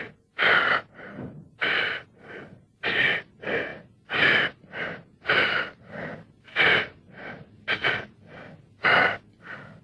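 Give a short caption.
A person's heavy, rapid panting.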